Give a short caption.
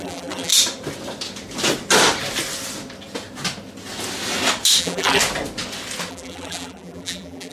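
Packing tape being slit and torn off a large cardboard box, with the cardboard scraping and rustling as the flaps are worked open: a series of sharp rips, several of them loud.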